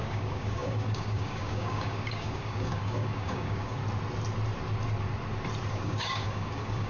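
Wooden spoon stirring coconut milk with pork belly pieces in a pot, giving soft liquid sounds and faint ticks against the side, over a steady low hum.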